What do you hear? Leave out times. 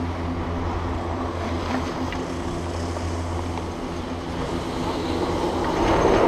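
Chairlift terminal machinery running: a steady low mechanical hum from the bullwheel and drive as the fixed-grip chairs go round.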